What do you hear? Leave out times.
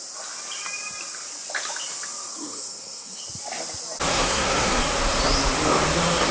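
Insects buzzing in a steady high-pitched drone, with a few faint clicks.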